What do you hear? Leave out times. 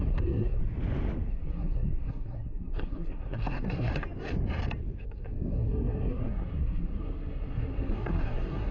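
Airflow buffeting the camera's microphone in flight under a tandem paraglider.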